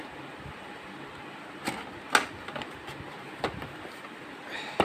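A Hikvision DVR's top cover being slid shut over the chassis, scraping with a few sharp clicks and knocks as it seats; the loudest knocks come about two seconds in and near the end.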